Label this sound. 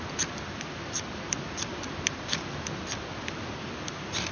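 ferro rod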